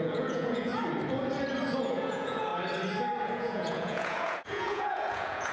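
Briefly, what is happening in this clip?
Basketball game sound in a gymnasium: a ball dribbling on the hardwood floor amid players' and spectators' voices echoing in the hall.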